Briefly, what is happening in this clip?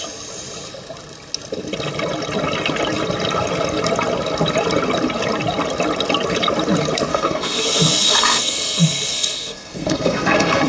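Scuba diver breathing through a regulator underwater.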